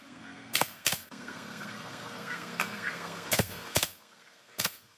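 Six sharp knocks on wood, coming roughly in pairs, over a faint steady hum.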